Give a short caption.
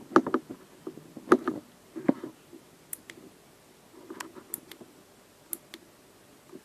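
Irregular clicks and light knocks from hands handling a hard yellow plastic object with a metal-lined hole. Some clicks are sharp and high, others duller.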